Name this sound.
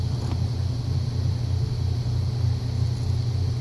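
flashlight switch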